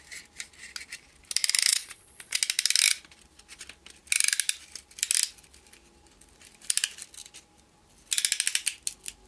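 Ratchet of a band-type piston ring compressor being turned with its key, in about six short bursts of rapid clicking, as the band is tightened around the piston rings.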